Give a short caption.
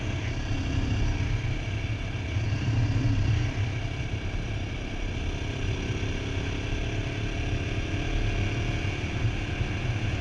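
CSC RX3 Cyclone's 250 cc single-cylinder engine running steadily as the motorcycle is ridden along a dirt road, heard from a helmet chin mount.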